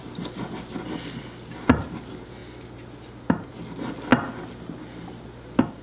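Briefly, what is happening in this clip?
Spatula stirring thick sourdough starter in a glass bowl, knocking against the glass.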